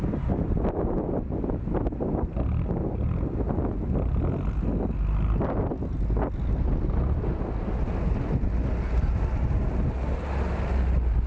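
Wind buffeting the camera microphone in loud, irregular gusts, over the low running of off-road vehicle engines.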